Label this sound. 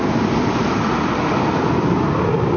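jet engine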